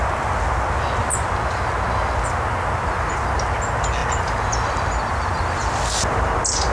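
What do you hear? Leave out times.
Long-tailed tits calling.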